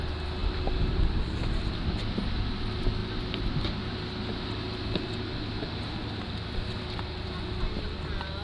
Beigan Airport, Taiwan - At the airport
At the airport, Go into the cabin